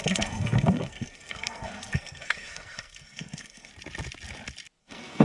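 Underwater sound picked up by a diver's camera: muffled water movement and gurgling with many scattered sharp clicks. The sound drops out briefly near the end, then there is one sharp knock.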